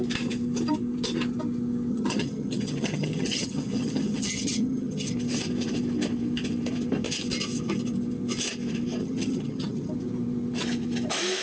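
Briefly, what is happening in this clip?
Portable band saw running and cutting through steel square tubing: a steady motor hum with the blade rasping through the metal and many small clicks.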